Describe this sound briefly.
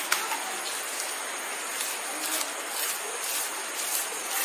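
Hands scooping a wet ground rice-and-chilli paste from a bowl and smearing it over a colocasia (taro) leaf, giving a few faint soft pats and taps over a steady quiet hiss.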